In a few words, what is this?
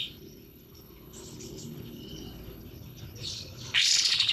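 bulbul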